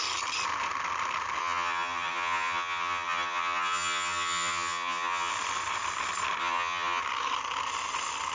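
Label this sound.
toy car motor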